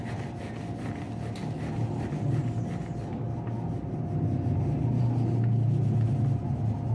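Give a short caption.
Graphite pencil shading on paper: continuous back-and-forth rubbing strokes as an area of a drawing is filled in.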